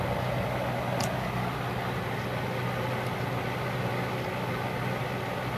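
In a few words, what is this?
room tone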